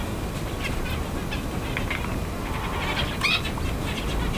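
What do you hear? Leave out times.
Male king quail (Chinese painted quail) foraging: pecking and scratching at sand and food, with short soft peeps.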